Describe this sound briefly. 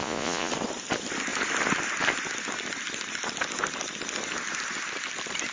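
Hand pump worked in strokes to inflate an inflatable kayak, air hissing through the hose into the chamber.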